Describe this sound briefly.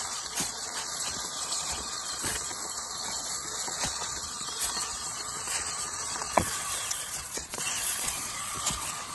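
Dry leaf litter rustling and crunching steadily, with a few sharp clicks.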